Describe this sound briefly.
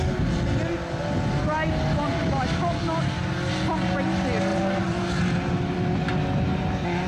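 Engines of saloon race cars running hard around a dirt speedway oval, the engine note rising and falling repeatedly as they power on and lift off.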